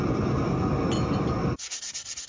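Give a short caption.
A loud steady rushing noise.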